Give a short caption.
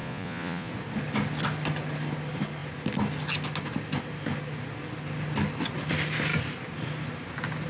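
Scattered light clicks and taps of gloved hands working plastic fittings at the fuel pump opening of a plastic fuel tank.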